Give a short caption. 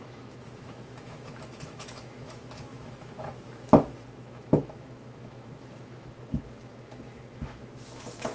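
Clicks and small knocks of parts being fitted to a handheld radio receiver's case as it is put back together.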